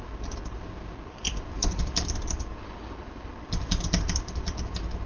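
Computer keyboard keystrokes, fairly faint, typing in three short bursts with pauses between.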